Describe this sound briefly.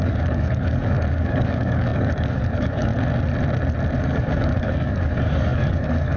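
Steady engine drone and wind rush from a vehicle cruising at constant speed, heard from a camera mounted on it. The pitch and loudness hold even throughout.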